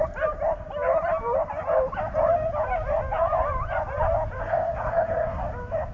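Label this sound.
beagle pack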